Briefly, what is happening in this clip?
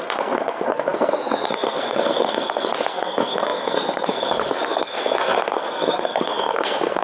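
New Year's fireworks and firecrackers going off in many places at once: a dense, unbroken crackle of bangs.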